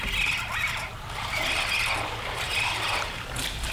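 Steady hum and hiss of road traffic crossing the bridge overhead.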